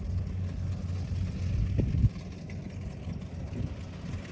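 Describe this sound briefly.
Engine of a compact rice combine harvester running steadily while it cuts and threshes rice, a low hum that grows louder as the machine comes closer.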